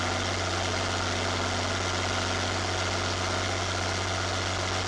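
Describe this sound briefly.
Zetor Crystal 16145 Turbo tractor's turbocharged diesel engine running steadily while driving, close to its upright exhaust stack; the engine note holds even with no revving.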